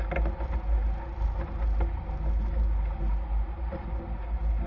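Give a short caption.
Wind buffeting the microphone over the steady rush of water past the hulls of a Nacra F18 racing catamaran sailing at speed, with a steady hum underneath.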